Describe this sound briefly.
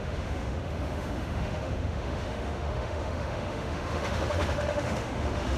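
Double-stack intermodal freight trains rolling past: a steady rumble and clatter of wheels on rail.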